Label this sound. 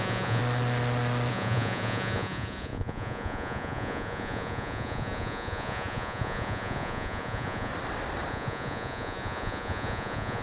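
model aircraft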